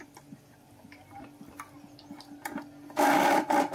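Hand-cranked spiral potato cutter: the threaded rod ticks and clicks as it is turned and the blade slices the potato into a spiral, then about three seconds in come two loud short bursts of metal scraping as the rod is pulled back through the frame.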